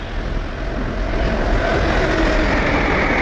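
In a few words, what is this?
metro train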